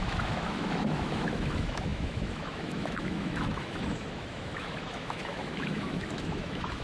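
Water splashing and dripping from a kayak moving along a river under paddle, with wind rumbling on the microphone.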